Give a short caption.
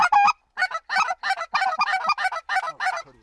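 A flock of snow geese calling: many short, high calls in quick overlapping runs, broken by brief pauses.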